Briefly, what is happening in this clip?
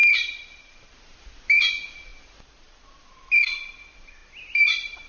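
Magpie calling over and over: short notes that sweep up and hold, each starting with a sharp click-like edge.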